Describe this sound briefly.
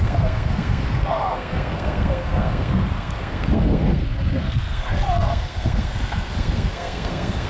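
Wind rumbling over a bike-mounted microphone, with tyre noise from a road bicycle riding along a paved path.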